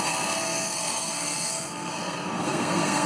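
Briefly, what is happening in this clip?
Gouge cutting into the spinning kiln-dried ash bowl on a wood lathe as the inside is hollowed, giving a continuous rough scraping-cutting noise over the lathe's steady motor hum.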